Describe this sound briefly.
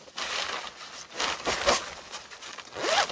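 A zipper being pulled in several short strokes, some with a quick rise in pitch.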